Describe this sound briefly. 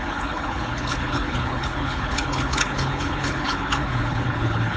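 Steady low hum of a car engine idling, heard from inside the cabin, with scattered light clicks of a plastic fork against a foam takeout container.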